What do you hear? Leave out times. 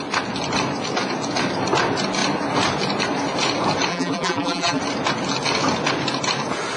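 BigDog robot's two-stroke engine and hydraulic pump buzzing, the pitch wavering quickly and regularly as the legs load and unload.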